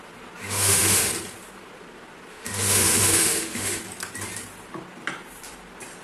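Electric sewing machine stitching a folded piping strip along a fabric edge, running in two bursts of about a second each, about half a second in and two and a half seconds in, then a few brief stop-start stitches and clicks as the fabric is turned.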